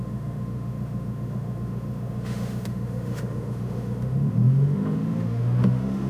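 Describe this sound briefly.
Turbocharged Nissan Micra engine idling roughly, which is the fault the owner is showing.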